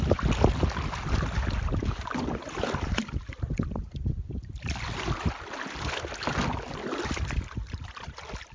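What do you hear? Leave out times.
Wooden canoe paddle strokes swishing and dripping through lake water.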